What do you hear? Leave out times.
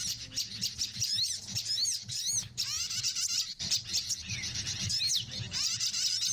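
Dense, unbroken chattering and chirping of many small songbirds, a mixed bird-lure call track of noisy sooty-headed bulbuls combined with sunbird and prinia calls. A low steady hum runs underneath.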